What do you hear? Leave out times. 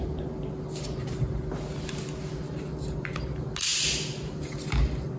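Plastic calibration cap being fitted onto a portable multi-gas detector: light handling clicks.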